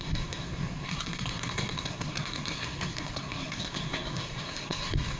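Running footsteps on dry dirt and grass with gear and a paintball marker rattling, many small quick clicks throughout, and one sharp knock about four and a half seconds in.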